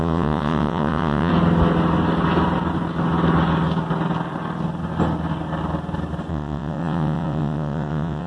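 A steady low mechanical hum, like an engine or motor running evenly, with a few faint knocks about one and a half and four and a half seconds in.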